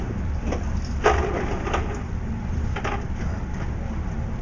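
Indoor firing range background: a steady low rumble with a few short, sharp, muffled reports, the strongest about a second in, typical of other shooters firing in neighbouring lanes.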